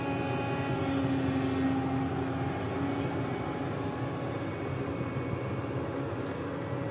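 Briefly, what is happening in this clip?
Sany SY365H excavator's diesel engine running under load as the hydraulic boom and bucket dig, lift and swing a mass of roots and soil.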